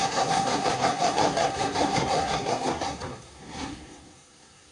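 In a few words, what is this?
scraping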